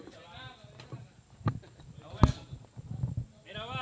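Voices of people talking in the background, with a few scattered sharp knocks, the loudest about two and a half seconds in.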